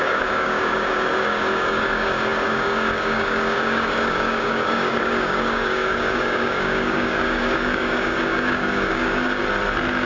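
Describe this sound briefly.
Racing catamaran powerboat's engines running at a steady high speed, heard from on board with rushing wind and water.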